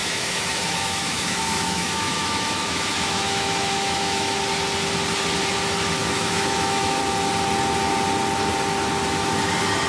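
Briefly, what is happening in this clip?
Bean peeling and splitting machine running steadily: a loud, even mechanical noise with a few steady whining tones over it.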